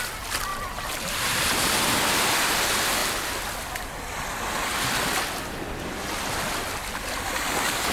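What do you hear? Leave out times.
Small Mediterranean waves breaking and washing up a sand shore.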